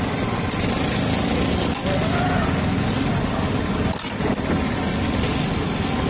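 Metal spatula clinking and scraping on a flat steel griddle several times, over a steady background of street traffic noise.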